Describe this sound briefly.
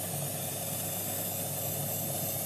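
Airbrush spraying paint onto small diecast model parts: a steady hiss of air over a low, steady hum.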